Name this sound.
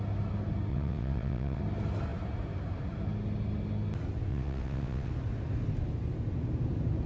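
vehicle cabin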